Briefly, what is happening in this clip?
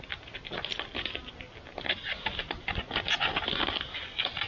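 Crinkling, rustling and tearing of a plastic ready-meal pouch being handled and opened: a run of small irregular crackles.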